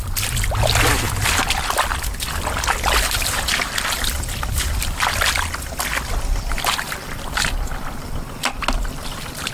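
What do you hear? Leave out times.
Hands splashing and sloshing in shallow muddy water while groping for fish, with many short splashes scattered throughout. A low rumble comes and goes underneath.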